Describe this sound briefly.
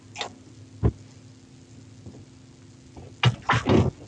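Knocks and clunks of things being handled on a fishing boat's deck.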